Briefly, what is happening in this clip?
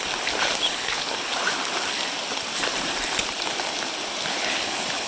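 Steady rain falling on the river and the surrounding rocks, a fine even hiss over the flowing water, with scattered close drop ticks.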